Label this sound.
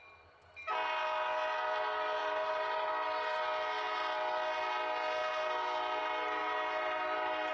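train horn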